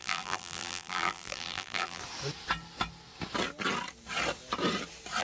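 Perforated metal spatula scraping and turning thick ash gourd (white pumpkin) halwa in a large metal pan, in quick repeated strokes of about three a second, with a light sizzle of ghee. The halwa is cooked down to a stiff, sticky mass at its finishing stage.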